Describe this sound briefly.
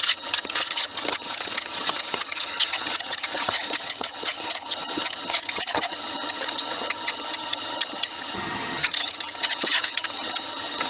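Scattered clinks and knocks of black iron pipe and floor-flange fittings and tools being handled and set down on a wooden bench, over a faint steady hum.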